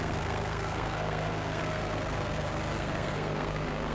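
Rotax 582 two-stroke engine and propeller of a Chinook Plus 2 ultralight running at steady cruise power in flight, heard from the cockpit as an even drone.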